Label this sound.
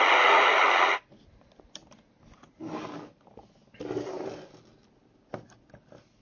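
shortwave radio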